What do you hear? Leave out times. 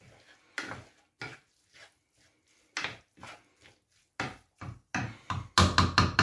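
Wooden spatula stirring minced meat and chopped onions in a frying pan: separate scrapes and knocks against the pan.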